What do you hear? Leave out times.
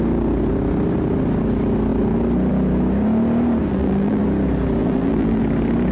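ATV engine running under way, its pitch rising and falling steadily with the throttle.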